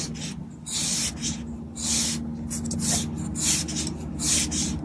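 Light blue coloured pencil shading on sketchbook paper: faint, repeated scratchy strokes, about two a second.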